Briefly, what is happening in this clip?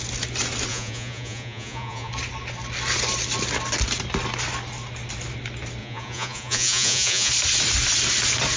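Dry, scratchy rubbing of hands and craft materials against paper, in uneven strokes.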